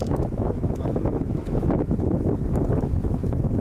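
Wind buffeting the microphone of a handheld camera: a loud, even rush of low noise throughout.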